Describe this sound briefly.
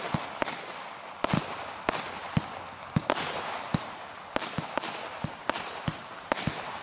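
Shogun "100s Colourful Glitter" 100-shot firework cake firing in quick succession.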